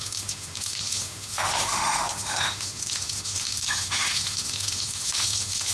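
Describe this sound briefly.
Carom seeds (ajwain) crackling and sizzling in hot ghee in an iron kadai, with many small pops.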